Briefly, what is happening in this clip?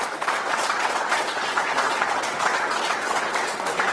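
Applause from a handful of spectators and the referee: many hands clapping together without a break.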